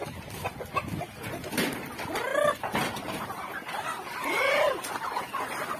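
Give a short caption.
Flock of native chickens clucking and calling.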